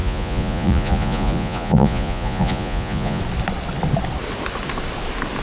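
Underwater ambience: faint, irregular crackling clicks throughout, with one dull thump about one and a half seconds in.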